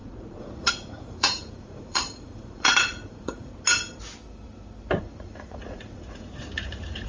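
Metal spoon tapping and scraping inside a glass bowl to knock out the last of the flour: about six sharp, ringing clinks over the first four seconds, the last one the loudest. After that there are only a few faint soft sounds as powdered sugar is poured.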